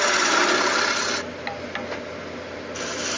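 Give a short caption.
Roughing gouge cutting a spinning spalted-birch blank on a wood lathe: a steady, dense shaving hiss.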